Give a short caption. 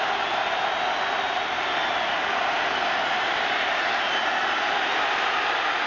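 Football stadium crowd cheering in a steady, loud roar.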